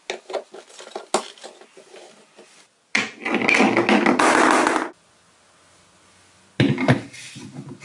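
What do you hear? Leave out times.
Plastic and wooden marble-run pieces being handled and fitted together: scattered clicks, knocks and light rattles as track sections and stacking bricks are set in place.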